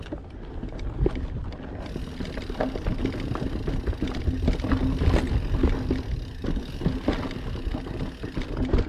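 Mountain bike riding over a rocky dirt trail: tyres rolling on dirt and stones, with frequent knocks and rattles as the bike goes over bumps, over a steady low rumble.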